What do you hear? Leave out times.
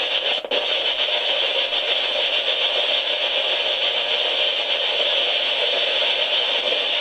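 Spirit box sweeping through radio stations: a steady, loud wash of radio static, finely chopped as it scans.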